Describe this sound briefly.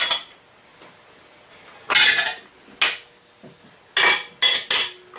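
Metal hand tools and a brass workpiece clinking and clanking against the drill press table in irregular short knocks, some ringing briefly.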